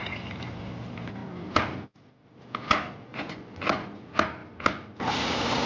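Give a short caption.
Wooden spatula knocking against a pot while stirring boiling spaghetti.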